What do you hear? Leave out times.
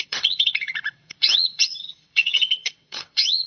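Cucak ijo (greater green leafbird) singing: rapid bursts of sharp, sweeping whistled notes.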